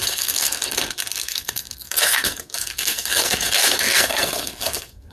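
Foil Pokémon booster pack wrapper being torn open and crinkled by hand. The crackly tearing comes in uneven bursts, loudest about two and three and a half seconds in, and stops shortly before the end.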